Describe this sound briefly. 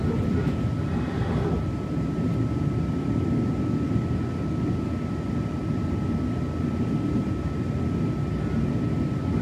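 Steady low rumble inside a Taiwan Railways Tze-Chiang push-pull passenger car running on the line, with a faint, steady high-pitched whine.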